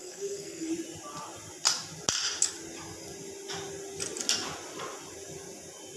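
Metal cookware being handled at the stove: a scatter of sharp clicks and knocks, loudest about two seconds in and again a little past four seconds, over a low steady hum.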